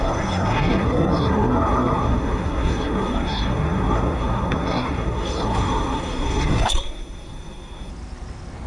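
A golf driver strikes a ball: one sharp crack with a brief metallic ring, about three-quarters of the way through, over a steady rushing background noise that drops away just after the hit.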